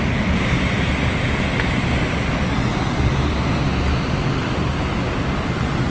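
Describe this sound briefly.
Steady outdoor noise: wind buffeting the phone's microphone as a low, uneven rumble, over a constant wash of distant city traffic.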